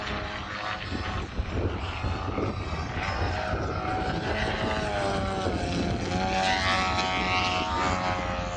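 Large-scale radio-controlled Extra 300 aerobatic model's DA-170 twin-cylinder two-stroke petrol engine and propeller running in flight. The engine note dips in pitch about five and a half seconds in and then climbs again.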